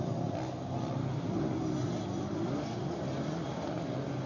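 Dirt-bike engines racing on a grass-track course, revving up and down in pitch as the bikes accelerate and back off.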